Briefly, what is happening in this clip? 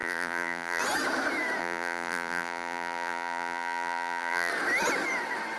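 Cabin sound of a 1998 Chevrolet Tahoe with a supercharged LS9 V8, driving slowly in traffic.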